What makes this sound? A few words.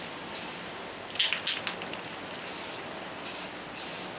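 spray can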